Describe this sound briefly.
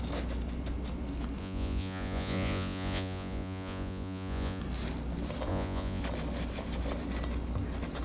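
Dark couverture chocolate shavings rustling and crackling as gloved hands press them onto the whipped-cream sides of a cake, with a few sharper clicks of flakes and fingers against the metal turntable.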